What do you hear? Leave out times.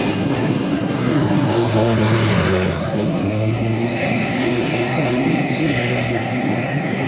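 A pack of dirt-track stock cars racing, many engines running at once and rising and falling in pitch as the cars work through the turn.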